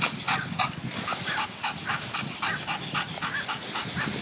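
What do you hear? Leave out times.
A dog panting fast and evenly, with a few sharp clicks along the way.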